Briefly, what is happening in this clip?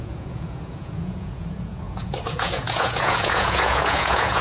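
A crowd applauding.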